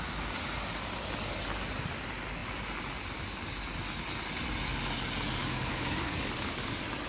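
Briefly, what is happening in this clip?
Heavy rain pouring steadily on a wet street.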